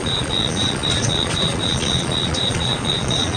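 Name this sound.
cricket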